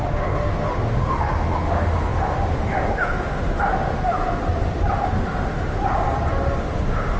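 Several hunting hounds baying, overlapping drawn-out calls that drop in pitch, one after another, the sound of a dog pack running a deer's track on a drive.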